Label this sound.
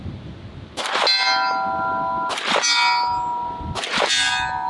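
pistol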